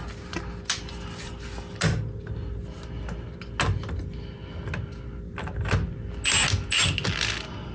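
Sparse metallic clicks and taps from a socket wrench and extension working the nut of a makeshift ball-joint puller on a Polaris Ranger 570's steering knuckle, with a louder cluster of clicks near the end.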